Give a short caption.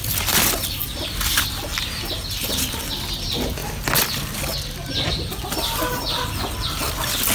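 Radish leaves rustling and snapping as white radishes are pulled from the soil by hand.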